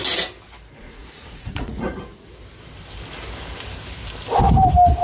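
Heavy cast-iron Dutch oven lid lifted off with a short scraping clank, then the omelette sizzling faintly in the hot pot. Near the end, a louder low thump with a brief held tone.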